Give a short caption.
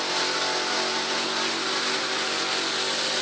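Old pickup truck's engine running hard at high revs as it pushes through a mud bog pit, loud and steady.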